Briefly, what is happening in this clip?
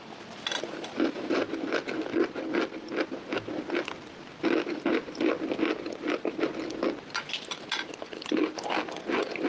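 A person biting and chewing crunchy chalk close to a microphone: a dense run of crackling crunches with sharper, louder bites now and then.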